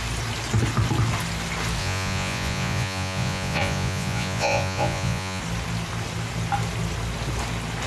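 Minced meat sizzling as it fries in oil in a non-stick pan, over a low steady hum. A spatula knocks against the pan a few times about half a second in, with sharper taps around the middle, the loudest just before halfway.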